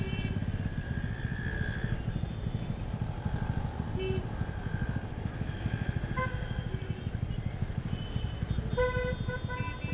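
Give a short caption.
A motorcycle's engine running at low speed with a steady, fast low pulsing.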